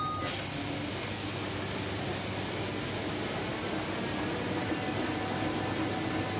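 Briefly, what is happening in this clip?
Ryobi four-colour offset printing press running.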